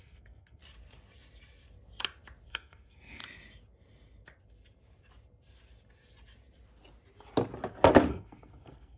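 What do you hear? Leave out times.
Hard plastic tool case and its moulded insert being handled as the laser level is unpacked.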